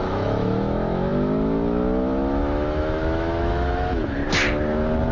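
Aprilia Tuono V4 Factory's 1100 cc V4 engine, on its stock exhaust, accelerating hard: the revs climb steadily for nearly five seconds, fall sharply at an upshift with a brief crack, then start climbing again in the next gear.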